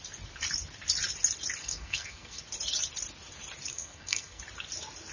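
Pickling brine of vinegar, salt and water poured in a thin stream into a glass jar packed with shredded white cabbage: a faint, uneven trickle and patter of liquid.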